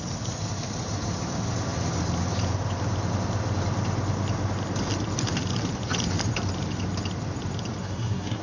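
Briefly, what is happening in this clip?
Container truck's diesel engine running and road noise, heard from inside the cab as a steady low drone.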